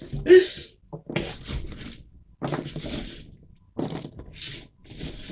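Hands rummaging through polystyrene packing peanuts in a cardboard box: a string of short, irregular hissy rustles as the foam pieces are pushed about. About half a second in there is a brief voice-like sound, the loudest moment.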